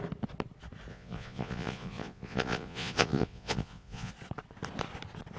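Two dogs playing rough: scuffling with irregular taps and knocks of paws on the floor, the sharpest knock about three seconds in.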